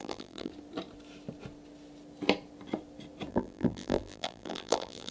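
Pine furniture parts being assembled by hand: irregular wooden knocks, clicks and rubbing as the panels, dowels and hardware of a nightstand are fitted together, with two louder knocks, about two seconds in and near the end.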